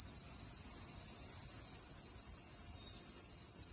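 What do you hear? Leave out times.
Chorus of cicadas.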